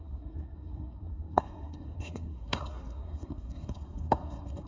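Pickleball rally: paddles striking the plastic ball, three sharp pops spaced about a second or more apart.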